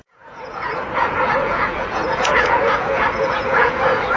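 A pack of stray dogs barking and yelping together, many barks overlapping. The sound fades in quickly after a brief dropout near the start. A sharp click comes about halfway through.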